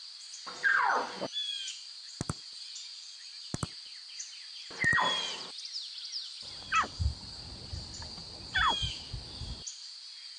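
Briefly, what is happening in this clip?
Wild savanna ambience: a steady high-pitched insect drone.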